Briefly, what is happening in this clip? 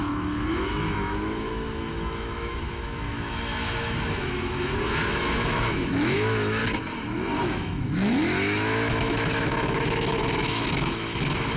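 Car engine revving hard in a burnout.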